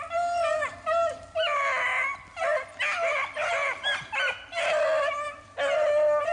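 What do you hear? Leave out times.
A pack of beagles baying while running a rabbit.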